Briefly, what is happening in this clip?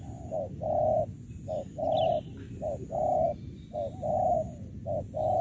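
Spotted doves cooing.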